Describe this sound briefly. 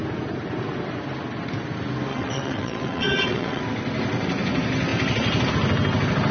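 Urban road traffic noise from passing vehicles.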